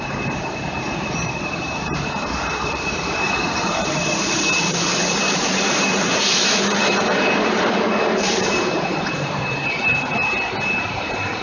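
NS 1700 electric locomotive and its coaches pulling into a platform, rumbling and hissing loudest as the locomotive passes close about halfway through, then easing. A thin, steady high brake squeal sounds throughout as the train slows to stop.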